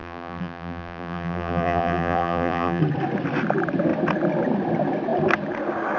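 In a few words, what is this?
scuba bubbles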